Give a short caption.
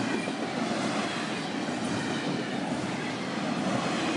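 Freight train's double-stack intermodal well cars rolling past close by: a steady, loud rumble of steel wheels on the rails, with the wheels clattering over the rail joints.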